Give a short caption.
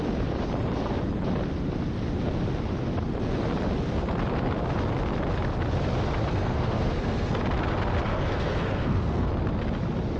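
Wind buffeting the microphone of a moving motorcycle, a loud steady rush.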